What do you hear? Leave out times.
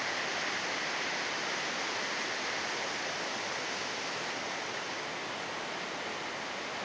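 Mountain river rushing over rocks and rapids.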